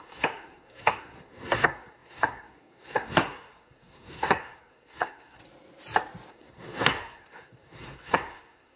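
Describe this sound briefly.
Chef's knife slicing a napa cabbage leaf into strips on a wooden cutting board, each cut ending in a knock of the blade on the board.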